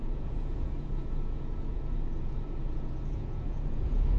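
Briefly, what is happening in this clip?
Scania K320UA articulated bus running along the O-Bahn guided busway: a steady drone of engine and road noise.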